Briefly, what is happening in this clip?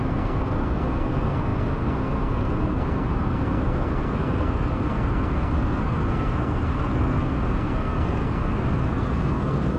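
Ship's engine-room machinery running: a loud, steady drone with a constant hum.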